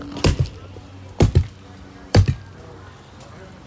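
Three sharp thumps about a second apart, the second followed closely by a lighter one.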